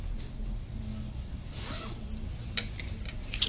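A tram's wheel squeal dies away at the start, leaving a low steady hum inside a stopped tram, with a few light clicks near the end.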